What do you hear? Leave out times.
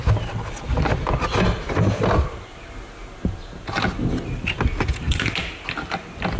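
Plastic parts of a dishwasher's float micro-switch assembly being handled and fitted back into the base by hand: a string of irregular plastic knocks, clicks and rattles.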